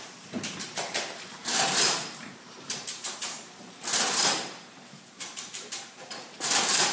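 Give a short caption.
Mechanical adding machine being worked.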